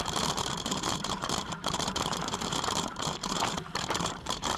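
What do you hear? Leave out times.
Mountain bike ridden fast over a rough forest trail: a dense clatter of rattling and tyre noise.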